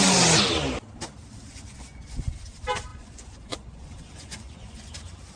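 String trimmer running at speed, then slowing with a falling pitch and stopping about half a second in. Then scattered light clicks and rustles as grass and weeds are pulled by hand from gravel, with one brief pitched sound near the middle.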